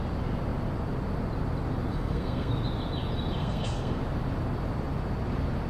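Steady low background noise of a workshop, with a few faint high chirps around the middle.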